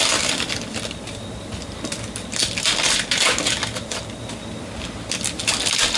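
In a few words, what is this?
pack wrapper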